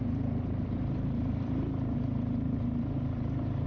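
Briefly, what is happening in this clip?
Outboard motor running steadily while pushing an inflatable boat along a calm river, a constant low hum.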